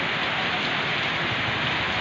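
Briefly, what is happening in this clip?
Heavy rain pouring steadily, a dense even hiss of rain on the street and a roof close overhead, with water streaming off the roof edge.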